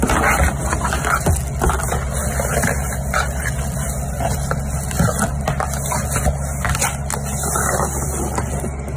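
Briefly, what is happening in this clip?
A cardboard USPS Priority Mail flat-rate box being handled and its flaps folded shut by hand: scattered rustles, scrapes and light taps, over a steady low hum.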